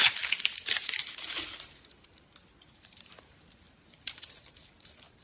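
Pineapple crown being twisted off the fruit: dense crackling and tearing of leaves and fibres for about two seconds, loudest near the start. After that come a few faint clicks and snaps.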